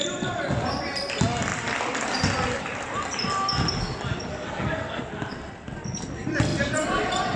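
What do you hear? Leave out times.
Basketball bouncing on a hardwood gym floor during play, with indistinct voices of players and spectators echoing in the large hall.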